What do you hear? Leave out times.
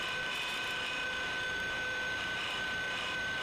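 Align T-Rex 600 CF radio-controlled helicopter in flight, heard from a camera mounted on board: a loud, steady, high-pitched whine from the drive and rotor head over rushing noise.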